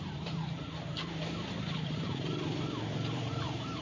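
Siren sounding in quick repeated falling sweeps, about three a second, over a low steady hum.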